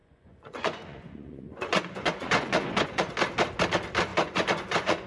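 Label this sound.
noise-maker sculpture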